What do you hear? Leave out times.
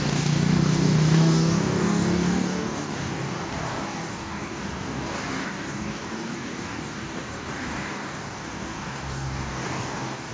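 Street traffic.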